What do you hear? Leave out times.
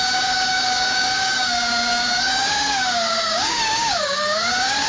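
Brushless motors and propellers of a Geprc Cinelog 35 FPV cinewhoop drone, heard from its onboard camera.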